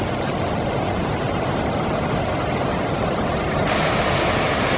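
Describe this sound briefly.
A large river cruise ship passing close by: a steady low engine drone with the wash of its wake along the bank.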